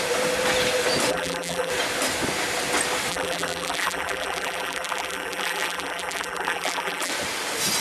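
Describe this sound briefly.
Carriages of an ED4M electric train rolling slowly on shunting moves, wheels clacking irregularly over rail joints.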